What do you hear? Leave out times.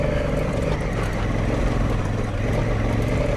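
2017 Honda Africa Twin's parallel-twin engine running steadily under way on a dirt forest track, heard from the bike's own onboard camera, the engine note rising and falling a little with the throttle.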